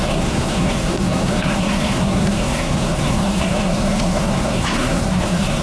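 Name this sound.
ambience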